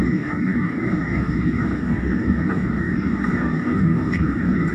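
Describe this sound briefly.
Jet airliner engines at taxi power heard from inside the cabin: a steady low rumble with a high whine on top, level throughout as the plane taxis.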